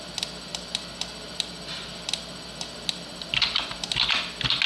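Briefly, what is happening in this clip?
Computer keyboard being typed on: scattered key clicks.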